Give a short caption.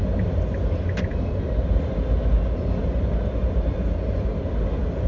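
Freight train of enclosed autorack cars rolling past on the rails: a steady low rumble of wheels on track that holds at an even level.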